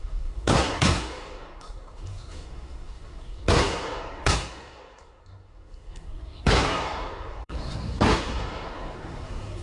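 Shotgun shots at clay targets: six sharp shots, mostly in quick pairs a few seconds apart, each one ringing off briefly.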